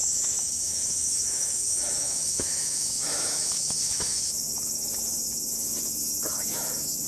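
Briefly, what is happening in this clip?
A dense, steady, high-pitched chorus of insects, with footsteps on a dirt hiking trail under it.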